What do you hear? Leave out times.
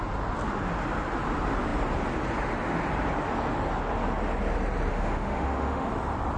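Road traffic on a street: a continuous low rumble of tyre and engine noise, swelling several times as cars pass close by.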